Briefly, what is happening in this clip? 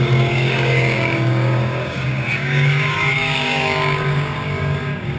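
Stock car engines running laps on a short oval. The sound swells loudly as cars come by and fades as they go round the far end, several times over, with the pitch gliding as each car passes.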